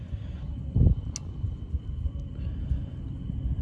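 Handling noise from a hand working around the crankshaft inside a bare engine block: a low rumble with a dull thump about a second in and a short sharp click just after.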